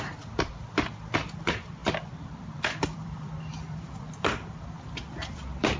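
A dozen or so sharp clicks and taps at irregular intervals, two louder knocks about three-quarters of the way in and near the end, over a faint steady low hum.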